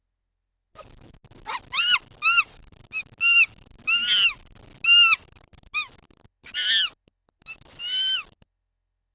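A string of about a dozen short, high-pitched, monkey-like hooting calls, each rising and falling in pitch and irregularly spaced, starting about a second in.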